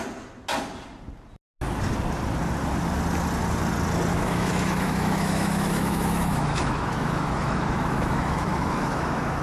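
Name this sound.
traffic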